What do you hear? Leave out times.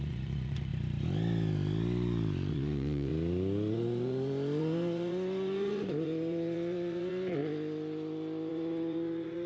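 Yamaha MT-09 three-cylinder engine breathing through a Roadsitalia titanium full exhaust system.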